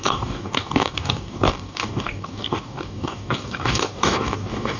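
Crisp fried fuchka (panipuri) shells crunching as they are bitten and chewed, with irregular sharp crackles several times a second.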